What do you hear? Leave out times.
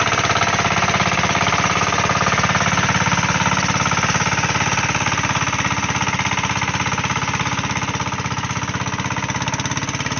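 Two-wheel hand tractor's single-cylinder diesel engine chugging steadily as it tills a flooded rice paddy.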